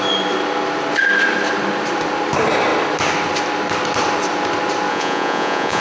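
A football kicked back and forth: a few separate thuds and clicks, the loudest near the middle, over a steady hum. A short squeak comes about a second in.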